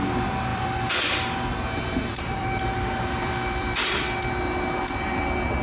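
Two short hisses of compressed air from a tire inflator pressed onto a car wheel's valve stem, about a second in and again about four seconds in, with a few light clicks between them over a steady hum.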